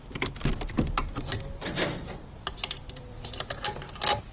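Irregular clicks and knocks as the hinged lid of a wooden nursery chicken coop, roofed with corrugated panels, is lowered and its small latch fastened; the two sharpest knocks come near the end.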